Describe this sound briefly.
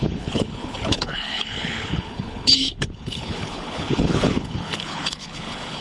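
Jingling and rustling of a police officer's keys and duty gear against a body camera as he moves about and gets in and out of a Ford police SUV, with the vehicle's engine running.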